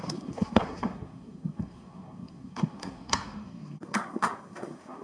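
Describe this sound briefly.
Slime with clay mixed in being squeezed, folded and kneaded by hand, giving an irregular run of short sticky clicks and pops.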